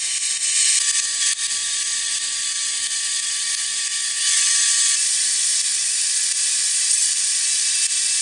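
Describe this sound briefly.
Compressed-air gravity-feed spray gun spraying white finish: a steady high hiss of air with a faint thin whistle beneath it.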